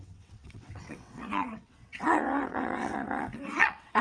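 Small Yorkshire terriers growling in play while they romp, in several growls, the longest about two seconds in and lasting over a second.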